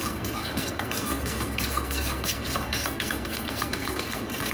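A metal spoon stirring and scraping a thick, lumpy coleslaw dressing around a stainless steel mixing bowl, with irregular light clinks of the spoon against the bowl.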